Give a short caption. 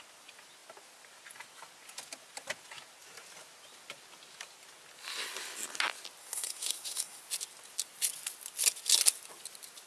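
Kittens scrabbling and playing close by: irregular sharp scratches, clicks and short rustles of paws and claws on old wooden boards and in leaves and twigs.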